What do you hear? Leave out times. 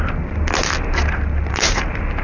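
Slime being stretched, folded and pressed by hand, giving a string of short crackling pops and clicks.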